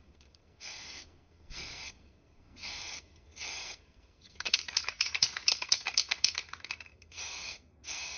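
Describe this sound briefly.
Aerosol spray-paint can spraying black paint in a series of hissing bursts.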